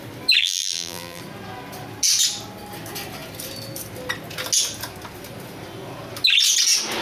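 Budgerigars giving short, harsh, high-pitched chirps and squawks in four brief bursts, the last one near the end the longest, over a steady low hum.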